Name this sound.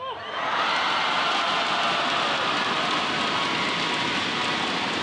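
crowd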